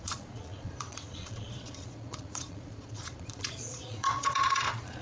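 Sticky homemade lotion slime being kneaded and stretched by hand, giving scattered small clicks and snaps, with a louder cluster of snaps and a brief high-pitched tone about four seconds in. The slime is still super sticky, not yet firmed with activator.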